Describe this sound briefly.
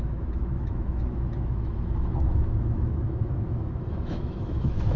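Road and engine rumble of a moving car heard from inside.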